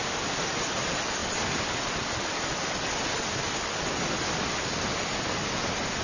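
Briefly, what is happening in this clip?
Plasma torch cutting half-inch AR500 steel plate, a steady hiss of the arc and its air jet that keeps on without a break.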